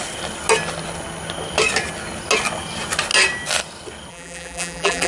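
A utensil stirring a soupy curry in a stainless steel pot, clinking and scraping against the pot's side several times at irregular intervals.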